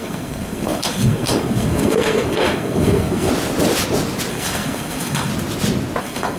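Scattered light clicks and taps of small parts being handled and fitted by hand at a workbench, the sharpest about two seconds in.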